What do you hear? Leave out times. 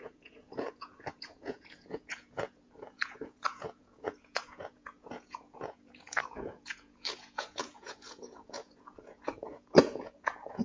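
Close-miked eating sounds: a person chewing and biting raw cucumber and spicy instant noodles, in quick wet crunches and mouth clicks that come in irregular busy spells. A faint steady hum sits underneath.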